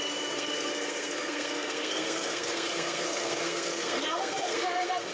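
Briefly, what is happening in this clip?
Electric hand mixer with a whisk attachment switching on and running steadily, whipping foamy egg whites with sugar in a stainless steel bowl.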